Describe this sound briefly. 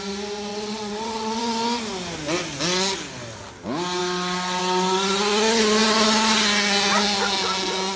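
Modified 30.5cc two-stroke gas engine of a Losi 5ive-T 1/5-scale RC truck running hard. Its pitch climbs and falls with the throttle in long runs.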